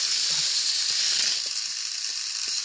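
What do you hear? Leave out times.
Battery-powered toy train engines running on plastic track: a steady high whirring hiss of their motors and spinning wheels, with scattered plastic clicks and knocks as the engines push and jostle.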